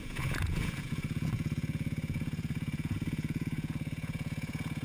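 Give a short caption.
Kawasaki KX450F motocross bike's single-cylinder four-stroke engine revving up and down and running.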